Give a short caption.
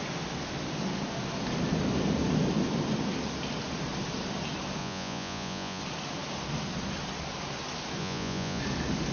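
Heavy rain falling steadily in a thunderstorm, with thunder rolling in four low, slow swells.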